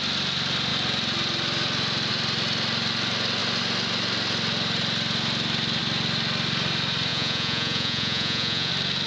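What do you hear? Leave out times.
6 HP Tecumseh H-60 single-cylinder engine of a 1967 Wheel Horse Lawn Ranger running steadily, powering a 32-inch snowthrower through shallow snow, with a steady hiss over the engine note.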